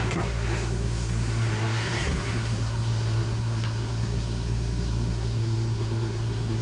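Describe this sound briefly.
Diesel engine of an International HX620 dump truck running steadily.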